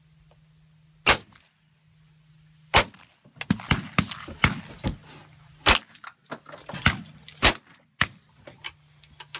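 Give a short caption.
Shotgun shots at a grouse shoot.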